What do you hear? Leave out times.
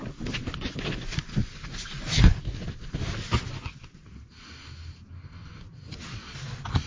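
Hands feeding a lamp wire under a car seat: irregular rustling and scraping against the seat base, carpet and plastic trim, with a few knocks.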